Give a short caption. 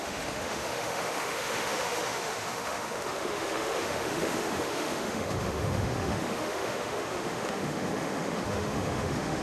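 Heavy rain falling in a steady, continuous hiss.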